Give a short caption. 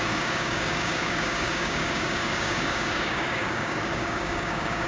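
Sawmill machinery running.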